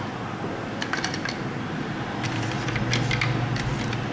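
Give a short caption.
Hard plastic toy trucks clicking and knocking against each other and the table as a hand picks them up and moves them.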